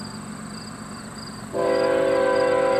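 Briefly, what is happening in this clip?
Diesel engine rumble of an approaching freight train led by GE ES44C4 locomotives.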